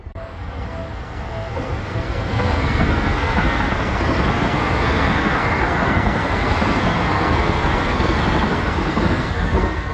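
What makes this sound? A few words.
electric train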